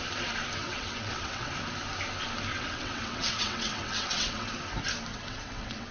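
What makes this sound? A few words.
water tap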